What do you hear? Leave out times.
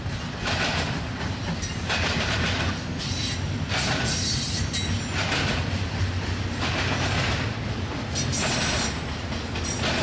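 Freight train of double-stack container cars and an autorack rolling past.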